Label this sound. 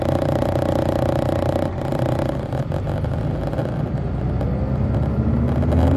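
bus engine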